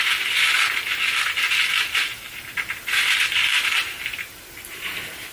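Fingers picking through granola clusters in a thin plastic snack tray with a foil lid: crinkly rustling and small rattling clicks for about five seconds, then dying down.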